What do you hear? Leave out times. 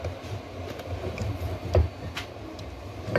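Small metallic clicks and scrapes of a screwdriver turning screws out of an IP camera's circuit board, with handling knocks from the camera's metal and plastic parts.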